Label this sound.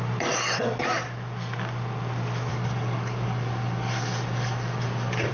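cough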